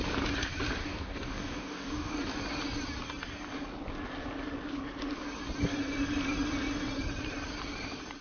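Mountain bike ridden over rocky trail, heard from a GoPro on the rider: wind buffeting the microphone and tyres rumbling over rock, with a steady buzz that cuts in and out and a sharp knock about five and a half seconds in.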